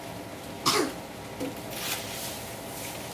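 A single short cough about a second in, during a pause in a man's talk, with quiet room sound after it.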